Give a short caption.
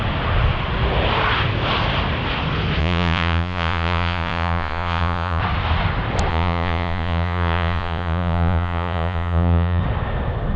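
A Ryanair Boeing 737-800's twin CFM56 jet engines at high power as it rolls down the runway. There is a steady deep rumble, and a whine that slides down in pitch as the plane moves away.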